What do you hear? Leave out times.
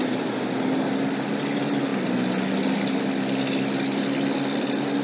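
A distant engine humming steadily, its pitch drifting slowly up and down, over a steady background hiss.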